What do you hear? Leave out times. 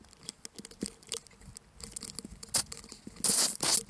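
Snow shifting and scraping against an action camera's housing while it is pressed into the snow: irregular clicks and rustles.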